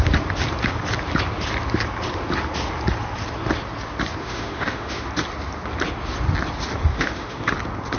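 Footsteps crunching on a gravel and stone footpath at a steady walking pace, about two steps a second.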